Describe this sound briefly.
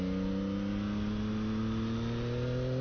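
A 2022 Yamaha XSR900's inline-three engine on its stock exhaust, heard from the rider's helmet.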